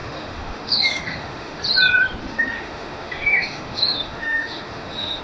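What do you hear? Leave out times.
Many short bird chirps and whistled notes, one after another, over the steady rush of a shallow stony river.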